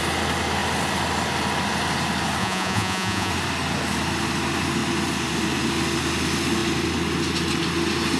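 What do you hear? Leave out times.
Deutz-Fahr Agrotron 180.7 tractor's diesel engine running steadily under load while pulling a power harrow and seed drill.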